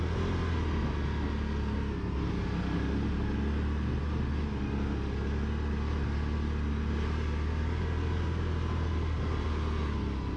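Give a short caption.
ATV engine running under way, a steady low rumble with its pitch rising and falling as the throttle changes.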